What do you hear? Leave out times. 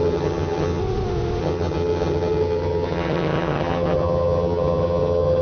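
Quadcopter FPV drone's motors and propellers whining, several close tones wavering up and down in pitch as the throttle changes, over a steady rush of air.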